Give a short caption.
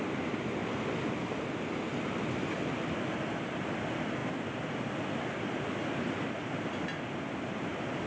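Fast mountain river rushing over rocks.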